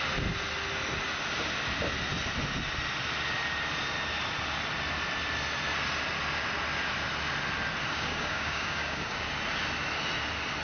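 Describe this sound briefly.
A Boeing 737's twin turbofan engines running at idle as the jet taxis in to its stand, a steady rumble under a high whine that slowly falls in pitch.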